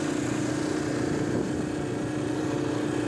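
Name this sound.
ATV engine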